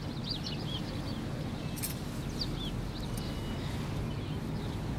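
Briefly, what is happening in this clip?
Outdoor ambience.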